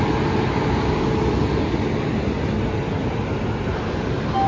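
Steady low rumble of a train at a station platform: an electric locomotive and a luggage, brake and generator car, whose generators run to power the train.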